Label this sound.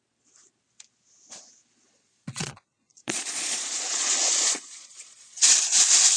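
plastic bag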